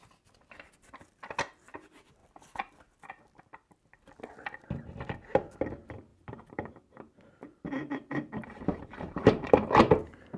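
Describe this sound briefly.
Overdrive housing of a 48RE automatic transmission being set down over guide pins onto the main case.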